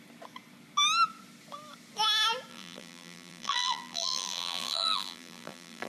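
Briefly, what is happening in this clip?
Infant of about eight months babbling and squealing in short separate calls, some sliding in pitch.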